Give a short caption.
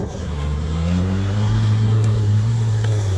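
Mitsubishi L200 pickup's engine revving hard under load as it accelerates up a loose dirt bank.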